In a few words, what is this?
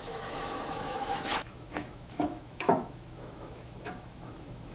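pencil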